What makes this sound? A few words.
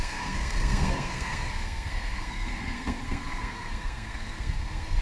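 hiss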